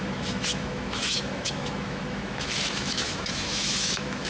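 A blue non-woven cloth holding black toner powder being crumpled and shaken in the hands: a string of short, irregular rustles.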